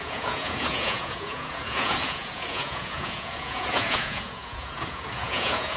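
Slot cars racing: their small electric motors whine, gliding up and down in pitch as cars sweep past every second or two, the loudest pass about three and a half seconds in.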